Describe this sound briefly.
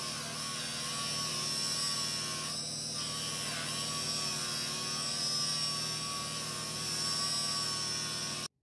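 Electric bench grinder running with a buffing wheel, a steel dagger blade held against the spinning buff to polish it. A steady whine whose tones waver slightly as the blade works.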